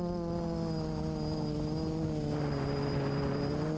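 FPV quadcopter's brushless motors and propellers whining, heard from the onboard camera; the pitch sinks slowly as the throttle eases, then climbs again near the end. A rush of air noise swells in about halfway through as the quad drops low.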